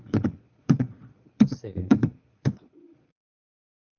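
Computer keyboard keys pressed one at a time, about seven separate clacks over the first three seconds, stopping about three seconds in.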